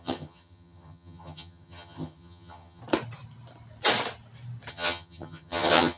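Large scissors slicing and scraping through packing tape on a cardboard box: a few short rasping cuts, the loudest about three and a half and five and a half seconds in.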